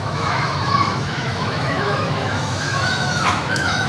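Many children chattering at once in a large hall, a steady babble of overlapping young voices, with a brief falling squeal about three and a half seconds in.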